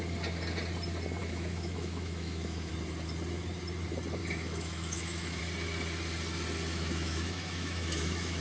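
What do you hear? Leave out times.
Heavy diesel engine of earthmoving machinery running steadily, a low continuous drone.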